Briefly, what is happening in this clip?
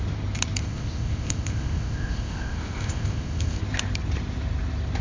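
Scissors snipping leaves and stems off a chili plant: about ten short, sharp snips at uneven intervals over a steady low hum.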